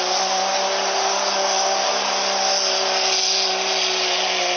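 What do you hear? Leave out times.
Turbo-diesel pickup engine running flat out under heavy load while pulling a sled, a steady high-revving drone.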